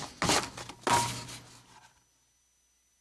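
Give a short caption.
Short knocks and scuffs of cardboard reel-to-reel tape boxes being picked up and handled.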